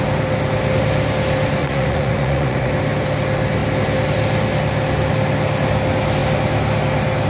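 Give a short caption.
Tugboat's diesel engine running steadily under load while towing a barge: a continuous low drone with a thin steady whine above it, over a constant rushing noise.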